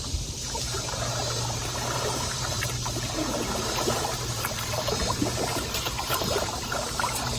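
Shallow river water trickling and lapping, with the light splashes of a kayak paddle dipping in.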